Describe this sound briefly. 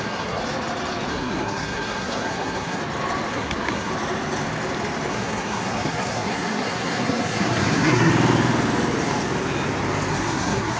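Vehicle engines idling and traffic moving through an intersection.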